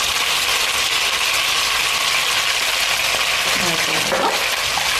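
Potato chunks and diced escalope sizzling steadily in oil and butter in a pressure cooker pot, with a brief louder sound about four seconds in.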